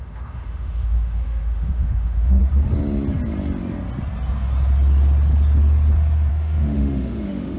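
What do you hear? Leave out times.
American alligator bellowing.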